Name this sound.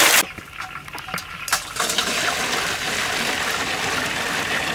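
pouring water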